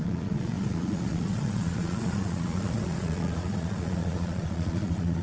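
A motor vehicle's engine running steadily, a continuous low rumble with a hiss above it.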